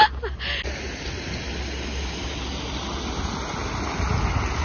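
Small waterfall cascading down a rocky stream bed: a steady rush of falling water, starting about a second in after a brief voice.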